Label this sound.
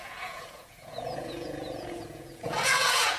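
lion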